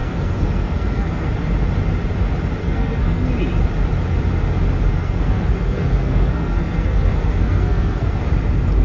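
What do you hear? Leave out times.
Car driving, its steady road and engine rumble heard from inside the cabin.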